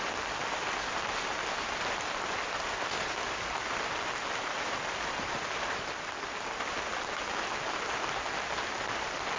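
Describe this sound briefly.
Steady rain falling on a tent roof: a dense, even hiss with a few sharp drop taps here and there.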